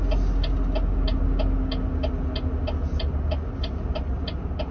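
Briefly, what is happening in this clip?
Truck engine and road rumble, a steady low drone.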